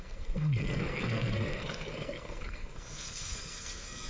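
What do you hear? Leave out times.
Scuba diver breathing underwater through a regulator.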